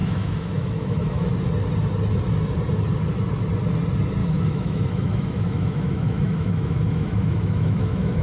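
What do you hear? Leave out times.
Thick sambal chili paste frying in a wok with a steady sizzle over a constant low rumble.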